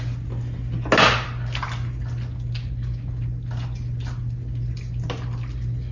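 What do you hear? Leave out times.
Pot and utensil handling.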